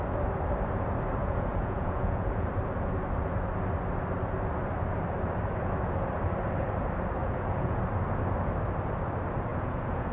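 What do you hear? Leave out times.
Steady low rumble of a distant engine.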